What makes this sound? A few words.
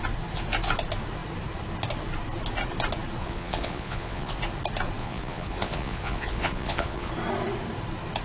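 keyboard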